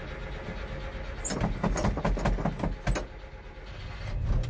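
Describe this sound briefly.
1990 Subaru Sambar mini truck's carbureted engine cranking on the starter.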